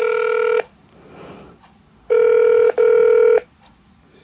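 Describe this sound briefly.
Ringing tone of an outgoing phone call on speakerphone.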